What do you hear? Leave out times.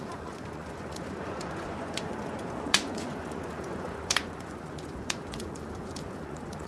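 Small twig campfire crackling.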